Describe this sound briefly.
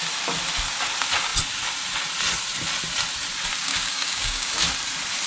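Flaked halibut, tofu and onion sizzling in a hot enamelled pan while being stirred and turned with a silicone spatula and a wooden spatula. A steady hiss runs throughout, with scattered light scrapes and knocks of the utensils against the pan.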